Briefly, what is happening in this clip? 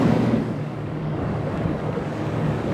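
Powerboat engines running with a steady hum over wind and water noise.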